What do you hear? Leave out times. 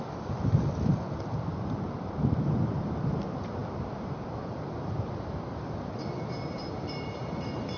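Wind buffeting the microphone in uneven gusts.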